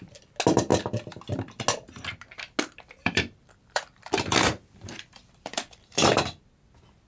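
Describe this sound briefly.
Snap-apart plastic toy vehicles being pulled to pieces by hand: an irregular series of plastic snaps and clacks as parts come off and knock on the table.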